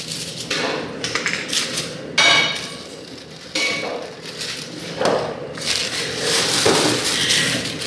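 Tissue-paper honeycomb decorations rustling and crinkling as they are opened out by hand, in several bursts, with one sharp click a little under two and a half seconds in.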